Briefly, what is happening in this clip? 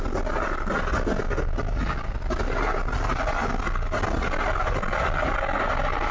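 Wind buffeting the microphone of a moving electric bike, a steady low rumble, over a steady whine and tyre noise on the pavement at cruising speed.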